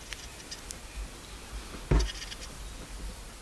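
Small hand file scraping and ticking lightly in the square centre hole of a brass ratchet wheel as the hole is squared out, with one sharp clack a little over one and a half seconds in.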